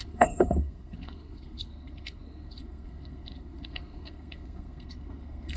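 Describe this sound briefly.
A small high-speed rotary tool cutting plastic trim runs with a steady high whine.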